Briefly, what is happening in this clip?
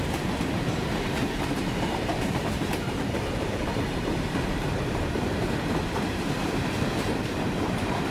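Freight cars of a CSX train (gondolas, flatcars and tank cars) rolling steadily past at close range: a continuous rumble of steel wheels on rail, with scattered clicks as the wheels cross rail joints.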